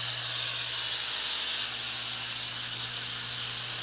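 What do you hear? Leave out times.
Standing FS 625 steam locomotive venting steam: a steady hiss over a steady low hum.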